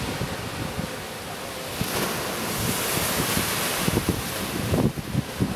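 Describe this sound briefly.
Ocean surf crashing and washing against a lava-rock shoreline, with wind buffeting the microphone.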